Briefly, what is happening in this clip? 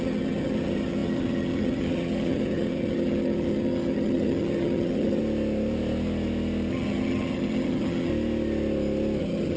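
Off-road vehicle engine running hard along a dirt trail, its pitch rising and falling as the throttle opens and closes.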